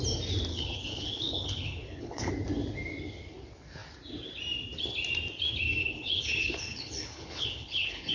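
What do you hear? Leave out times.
Woodland birds singing: repeated phrases of quick high notes that step downward, over faint low background noise, with a few soft knocks.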